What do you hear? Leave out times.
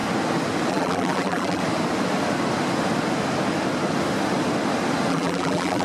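Steady, unbroken rush of falling water from a waterfall.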